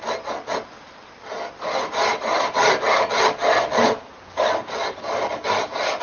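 Japanese pull saw crosscutting a tenon shoulder in a wooden block by hand: quick, even rasping strokes, about three a second, with two brief pauses.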